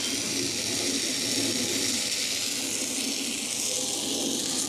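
Hot steel horseshoe pressed against a horse's trimmed front hoof during hot-fitting, the horn sizzling with a steady hiss as it burns. The hiss cuts off abruptly near the end.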